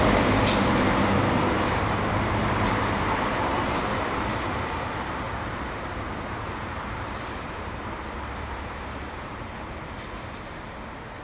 Rijeka, Croatia, Mlaka - Summer Street Soundscape
17 July 2008, 21:00